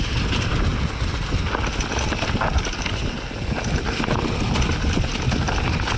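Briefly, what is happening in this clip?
Wind buffeting the microphone while a mountain bike rides over a rocky trail, with a steady run of rattles and knocks from the tyres and frame striking stones.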